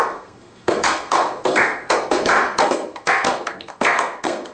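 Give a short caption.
A slow clap that builds.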